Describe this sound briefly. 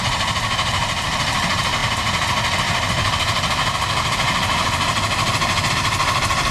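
A 7½-inch gauge miniature train rolling past on its track, with a continuous clattering rumble from the wheels and cars. A steady high ringing tone runs over it.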